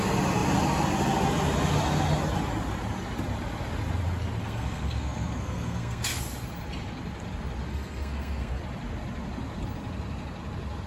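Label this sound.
bus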